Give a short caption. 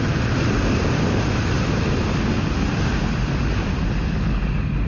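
BMW E30's M20 straight-six engine and wind rush on the hood-mounted camera as the car runs down the straight.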